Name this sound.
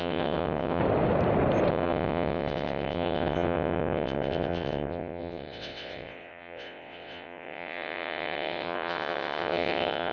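wind noise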